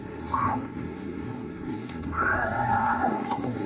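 A single drawn-out pitched call, about a second long, that rises and then falls, heard faintly over a steady low hum in an online call's audio.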